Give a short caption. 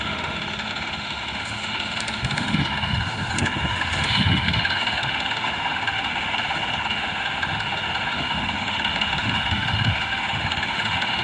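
Massey Ferguson 9500 Smart 58 hp tractor's diesel engine running steadily while it pulls a mounted plough through the soil.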